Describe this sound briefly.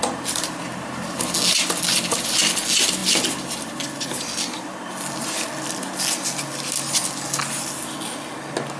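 Small clicks, taps and scratches of metal tweezers prying at the plastic lens unit and flex cables of a Canon PowerShot A490 compact camera as it is taken apart, coming in irregular clusters.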